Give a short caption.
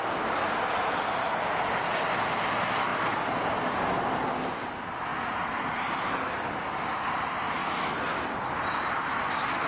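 Steady road-traffic noise from lorries and cars passing on a dual carriageway: tyre noise and engines blending into one continuous hiss.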